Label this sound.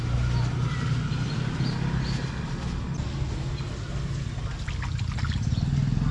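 plastic bag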